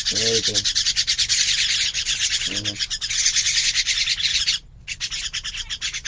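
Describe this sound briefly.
Young common mynas giving continuous harsh, rasping begging calls while being hand-fed.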